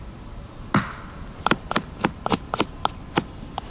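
A large knife blade chopping into a chunk of resin-soaked pine fatwood on a tree stump: one hard chop about a second in, then a quick run of lighter cuts, about three a second.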